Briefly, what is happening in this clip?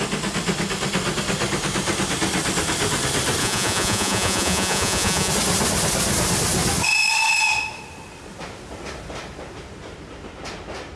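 Steam locomotive chuffing as it climbs toward and under a bridge, its exhaust beats growing steadily louder.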